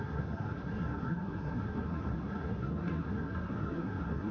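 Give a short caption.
Wontons deep-frying in a wok of bubbling oil under a steady, loud low rumble typical of a commercial gas wok burner, with a few light clicks of a metal spatula against the wok.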